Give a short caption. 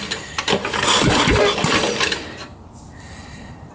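Small engine being turned over slowly by hand on its recoil starter.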